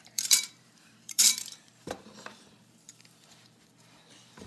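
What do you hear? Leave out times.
Small hard-plastic pieces of a Smashers smash ball clicking and clattering as they are handled and fitted together.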